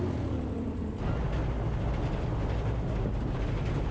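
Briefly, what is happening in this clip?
Airboat engine and propeller heard from inside the enclosed cab.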